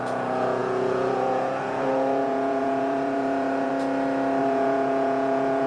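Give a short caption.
Cosworth BDG 2-litre four-cylinder racing engine with Lucas mechanical fuel injection running on a test-bed dynamometer, held at steady speeds.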